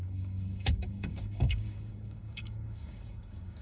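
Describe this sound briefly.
Close-miked eating: chewing and mouth clicks from someone eating a fast-food burger and fries, over a steady low hum.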